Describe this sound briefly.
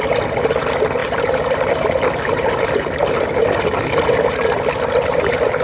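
Water gushing and splashing steadily into a shallow round mesh net at the water's edge, a constant churning rush.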